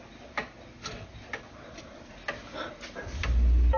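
Grandfather clock movement ticking softly, then a low rumble builds and, near the end, the first chime rod is struck and rings out as the clock begins its hour chime.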